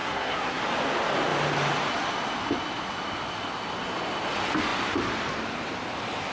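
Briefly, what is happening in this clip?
Steady road-traffic noise of cars driving on a wet, slushy road.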